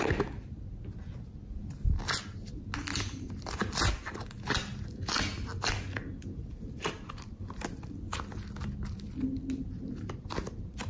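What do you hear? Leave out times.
Soft modelling clay being squeezed and peeled by hand out of its clear plastic casing.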